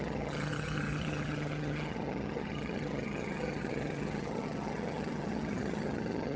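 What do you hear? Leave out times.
A 110 cc ATV engine running as the quad circles in the mud.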